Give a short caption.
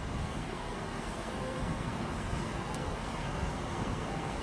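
Steady outdoor background noise.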